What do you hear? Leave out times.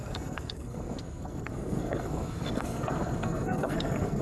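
Steady rush of wind and river water on a camera mounted in a wooden boat.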